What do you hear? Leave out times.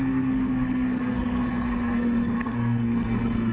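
Motorcycle engine heard from a handlebar-mounted camera while riding, with wind rush.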